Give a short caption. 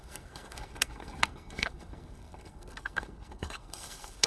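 Flat-blade screwdriver prying and scraping at the plastic housing of a Toyota Yaris side mirror: many irregular sharp plastic clicks and scrapes, with crackling of the bubble wrap it rests on, over a steady low hum.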